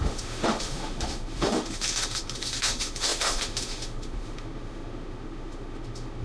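Foil wrapper of a Panini Select basketball card pack crinkling and tearing open, with a dense crackle about two and a half seconds in, then quieter rustling as the cards are pulled out and handled.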